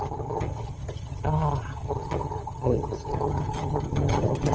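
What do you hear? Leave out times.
Grooming scissors snipping now and then at matted fur on a wet dog's legs, a few sharp clicks over a steady low hum.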